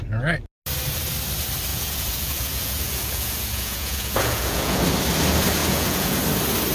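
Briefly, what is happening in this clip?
Ryko SoftGloss XS rollover car wash running over a pickup.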